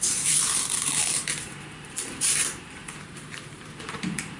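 Packaging crinkling and rustling as an accessory is unwrapped by hand, in two bursts, followed by a few light taps.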